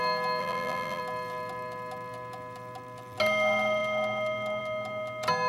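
Chime rods of a New Haven tambour mantel clock struck by its hammers: three strokes a few seconds apart, alternating between two pitches, each ringing on and slowly dying away. The movement ticks steadily beneath them.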